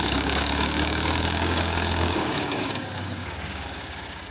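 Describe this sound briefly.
Powertrac Euro 50 tractor's three-cylinder diesel engine running under load while working in deep mud.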